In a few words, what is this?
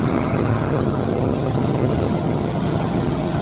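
truck engine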